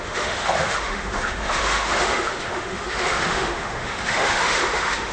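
Boots wading through shallow stagnant water and mud, sloshing and splashing in uneven surges with the steps.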